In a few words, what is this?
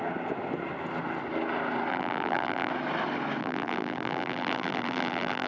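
aircraft engines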